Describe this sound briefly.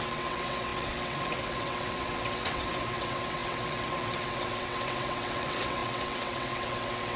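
Tilt-head stand mixer running steadily at high speed, beating pound cake batter in its steel bowl.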